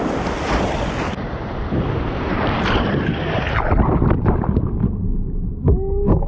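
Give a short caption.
Rushing river water and paddle splashes around a whitewater kayak.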